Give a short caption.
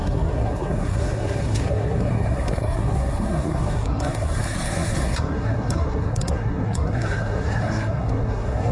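A steady low engine hum, with scattered light clicks.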